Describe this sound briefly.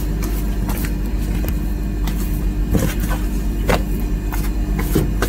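Hands pressing and patting yeast dough out flat on a floured countertop: faint, irregular soft pats and taps over a low steady hum.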